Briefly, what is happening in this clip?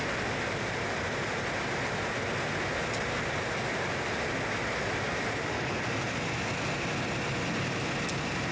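Diesel fuel rushing from a truck-stop pump nozzle into a truck's fuel tank, a loud steady noise.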